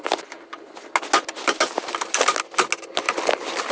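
Wooden bed slats clacking against each other and the metal bed frame as they are spread out: a quick run of light knocks and clicks, sparse at first and coming thick and fast from about a second in.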